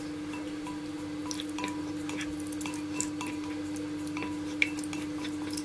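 Wooden spatula stirring curds in hot whey in a nonstick saucepan: faint wet clicks, taps against the pot and small liquid drips, over a steady low hum.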